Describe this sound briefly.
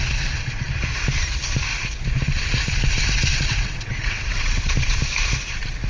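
Wind rumbling on the microphone.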